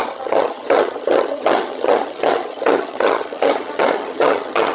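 Unitree G1 humanoid robot walking in high-speed mode, its feet stomping on the floor in a steady beat of about two and a half steps a second.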